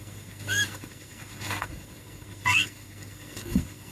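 Young Maine Coon kitten mewing twice: high, thin mews about a second in and near three seconds, the second rising in pitch. A low thump near the end.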